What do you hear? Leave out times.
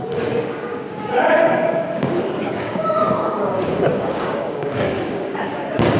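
Rubber dodgeballs bouncing and thudding on a gym floor several times, echoing in the hall, over indistinct voices.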